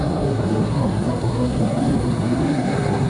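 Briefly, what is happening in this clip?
Metroboard electric skateboard rolling fast over rough asphalt.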